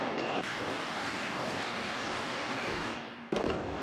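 A long string of firecrackers going off in a dense, continuous crackle, then two sharp, loud bangs about three and a half seconds in.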